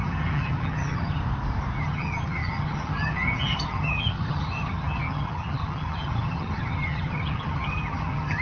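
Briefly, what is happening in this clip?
Small birds chirping and singing faintly in short scattered calls over a low steady rumble.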